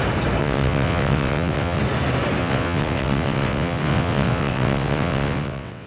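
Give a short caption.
Turbocharged diesel pulling tractors at full throttle under load.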